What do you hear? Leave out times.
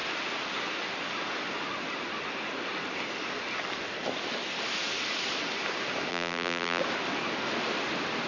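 Ocean surf washing onto the beach: a steady rushing wash that swells and eases.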